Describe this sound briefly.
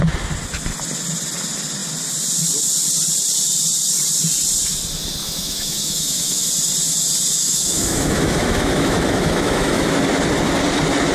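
Seaside ambience: a steady hiss of surf and wind, shifting abruptly in pitch and loudness several times.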